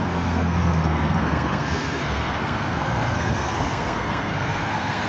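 Steady rushing noise of a tram and street traffic, with a low hum that fades out about one and a half seconds in.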